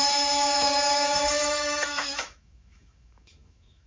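A steady pitched tone with overtones, like an electrical hum or a held note, cuts off abruptly about two and a half seconds in, leaving near silence.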